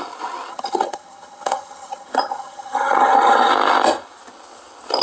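National R-305B portable radio being tuned by hand. Brief snatches of station sound and static come from its speaker, broken by quiet gaps. A longer burst ends in a sharp click about four seconds in.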